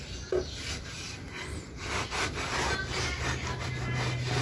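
Cloth rubbing over a polished aluminium scooter deck in quick, short strokes that start about halfway through. A single sharp knock about half a second in.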